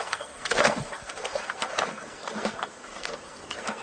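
Animals splashing through shallow floodwater: a run of irregular splashes, the loudest about a second in.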